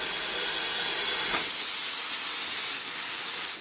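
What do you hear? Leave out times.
Steam locomotive hissing steam.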